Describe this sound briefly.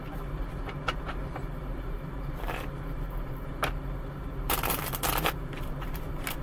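A deck of tarot cards being shuffled by hand: a steady run of light card clicks and flicks.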